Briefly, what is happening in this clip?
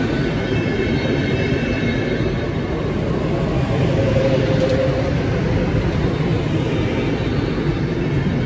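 A train running along the track through the station.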